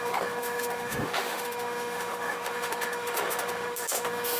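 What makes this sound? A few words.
machine hum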